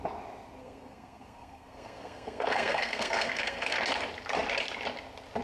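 Cooked mussels in their shells clattering and rattling against the pan as they are stirred: a dense burst of shell-on-metal clatter lasting about two and a half seconds, starting about halfway through, with a shorter rattle near the end.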